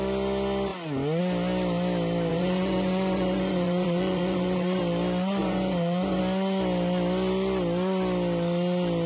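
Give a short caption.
Two-stroke gas chainsaw running at high revs while cutting through a tree trunk, its engine pitch wavering as the chain loads up in the wood.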